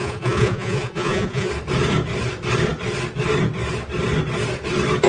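Steel chisel edge rubbed back and forth on the 400-grit face of a perforated diamond sharpening plate. It makes a gritty scraping in quick, even strokes, with one sharper click near the end.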